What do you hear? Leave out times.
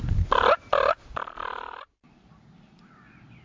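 Wild turkey gobbling.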